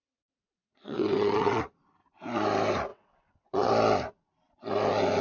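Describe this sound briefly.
Grizzly bear roaring.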